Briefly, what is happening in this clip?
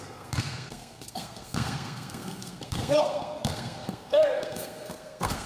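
Basketball bouncing and being shot in a large echoing gym.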